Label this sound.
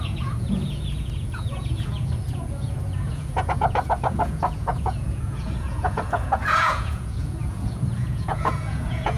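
rooster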